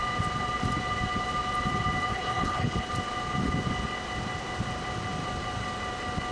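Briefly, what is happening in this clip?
Dutch AHOB level crossing bells ringing without a break while the crossing is closed, a steady ringing of several tones, warning that a train is coming.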